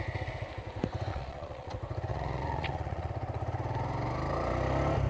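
Motorcycle engine and exhaust running under way, a pulsing beat that quickens and grows louder as the bike picks up speed.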